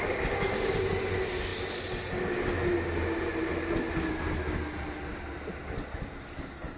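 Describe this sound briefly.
Seibu 2000 series eight-car electric train passing at the level crossing as it slows for its station stop. The wheels rumble and click over the rails, and a whine falls steadily in pitch as the train brakes.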